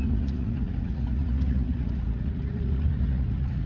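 A distant engine drones steadily: a low rumble with a faintly wavering pitch. A gull gives a short high call right at the start.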